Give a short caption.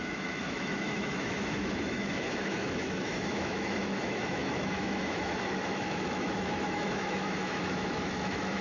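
A Melbourne suburban electric train running past the platform without stopping: a loud, steady rumble of wheels on rail with a steady hum and a higher whine from the train running through it.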